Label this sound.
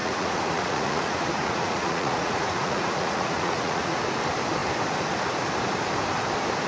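creek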